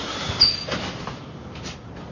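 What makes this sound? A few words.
door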